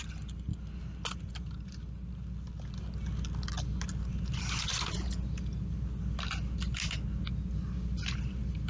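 A small cardboard box being opened by hand and a fidget cube taken out in its plastic bag: scattered crinkles, scrapes and light clicks of cardboard and plastic being handled, over a steady low background hum.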